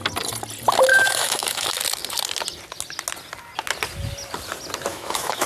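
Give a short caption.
Camp cooking gear being handled.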